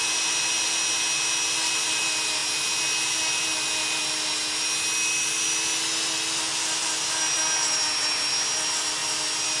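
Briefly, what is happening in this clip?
Podiatrist's electric rotary nail drill with a small burr running continuously as it grinds down thickened fungal toenails, giving a steady high whine that shifts slightly in pitch now and then.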